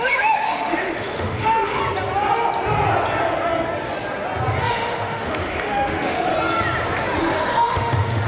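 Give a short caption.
Basketball being dribbled on a hardwood gym floor during live play, a run of short low thumps, under a steady mix of players' and spectators' voices in a large hall.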